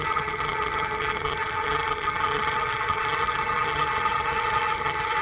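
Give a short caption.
Electric linear actuators of a LIFT-MONSTER aircraft tug whining steadily as they work the lift cradle under the nose wheel.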